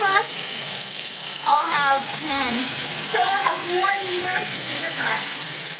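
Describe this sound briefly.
Indistinct talking, with no clear words, over a steady loud hiss.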